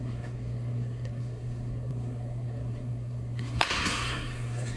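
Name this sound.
baseball bat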